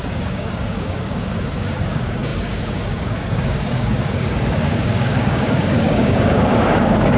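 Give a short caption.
Outdoor background noise.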